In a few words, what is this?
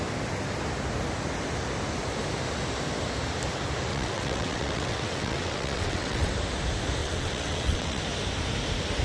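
wind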